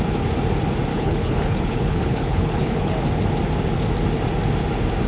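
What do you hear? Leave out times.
An engine idling steadily: a continuous, even low hum with no changes in speed.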